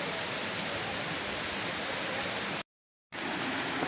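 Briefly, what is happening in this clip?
A waterfall about 40 metres tall, its water rushing down a rock face in a steady, even rush.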